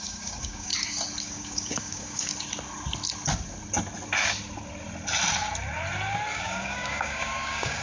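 Shiba Inu crunching a Chew Dent EX dental chew: a few sharp separate crunches in the first half. From about halfway a steadier noise with a slowly rising tone sets in over a low rumble.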